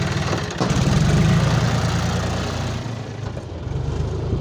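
John Deere 5042D tractor's three-cylinder diesel engine running, with a single brief knock just under a second in. The engine is louder for the next couple of seconds, then drops away about three seconds in as the tractor moves off.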